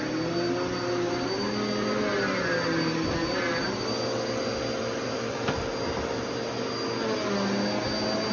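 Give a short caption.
Vacuum cleaner running over carpet, a steady noise with a high thin whine.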